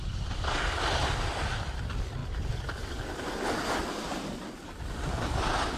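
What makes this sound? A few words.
skis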